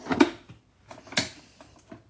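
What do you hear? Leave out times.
Light clicks and taps of hands working a Nescafé Dolce Gusto capsule coffee machine and its cup.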